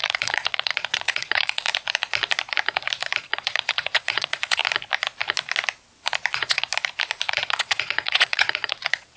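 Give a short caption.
Fast, continuous typing on a YMDK 84 mechanical keyboard in a walnut case, with lubed Akko Lavender Purple tactile switches on a PC plate, case foam, tape mod and MDA-profile keycaps: a dense run of smooth clacks.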